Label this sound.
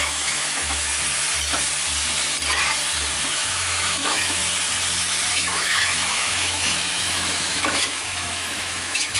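frying meat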